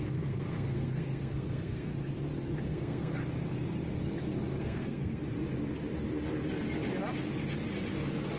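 A vehicle engine idling: a steady low rumble, with voices talking faintly over it.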